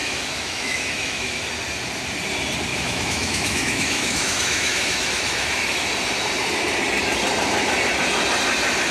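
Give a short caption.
Norfolk Southern freight train with a Tier 4 lead locomotive approaching at speed.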